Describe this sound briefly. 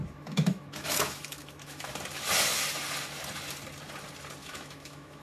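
Irregular rustling and crinkling of a plastic bag, with knocks against plastic tubs and a tray, in clusters of louder handling, over a low steady hum.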